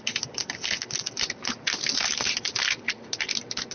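Hockey card pack being handled by hand: the wrapper crinkling and the cards being shuffled, in a dense run of quick, irregular crackles and clicks.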